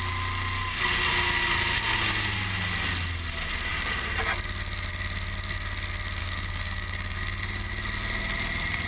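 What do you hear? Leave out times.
Cruiser motorcycle engine running under way on a winding road, its note rising and falling repeatedly as the throttle is opened and eased, with a steady rush over it.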